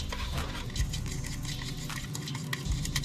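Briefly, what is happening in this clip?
Ratchet and socket working an 8 mm bolt on an engine's intake: light, irregular metallic clicks and clinks throughout.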